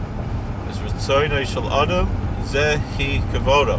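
Steady low rumble of a car heard from inside the cabin while driving, under a man's speech.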